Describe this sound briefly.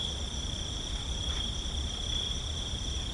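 Night insects, crickets, trilling steadily in several continuous high tones over a low steady rumble.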